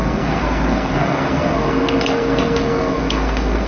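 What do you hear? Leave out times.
Computer mouse clicks, faint, short and irregularly spaced, about ten of them, over a low steady hum.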